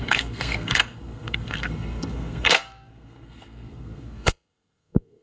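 Metallic clicks and clacks of an Emperor AR-style 12-gauge shotgun being handled, with a louder clack a little under three seconds in. About four and a half seconds in comes one sharp, loud crack, the loudest sound, followed by a small click.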